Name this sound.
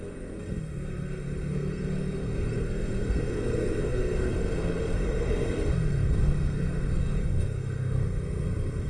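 motorcycle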